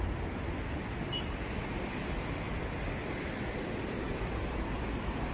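Steady traffic noise of cars driving past on a busy multi-lane road, an even wash of tyre and engine sound. A minibus passes close near the end.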